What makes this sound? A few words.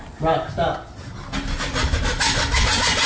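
hand saw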